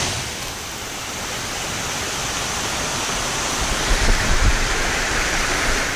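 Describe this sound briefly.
Steady rush of a waterfall and stream.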